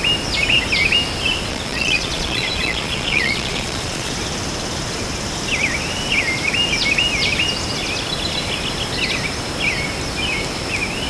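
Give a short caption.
Songbirds singing in short, quick chirping phrases, one after another, over a steady high-pitched insect buzz and a hiss of background noise.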